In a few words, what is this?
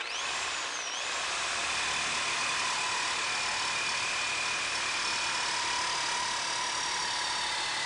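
power tools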